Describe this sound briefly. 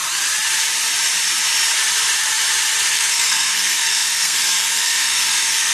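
Electric stone-polishing machine spinning a wooden piece like a lathe, with coarse sandpaper held lightly against it: a steady motor whine over sanding hiss.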